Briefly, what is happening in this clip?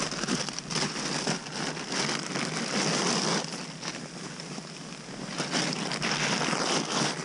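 Plastic bag and backpack rustling and crinkling as they are handled in irregular bursts.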